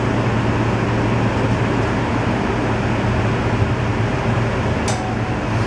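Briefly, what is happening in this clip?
Steady interior running noise of a CAF Urbos 1 low-floor tram.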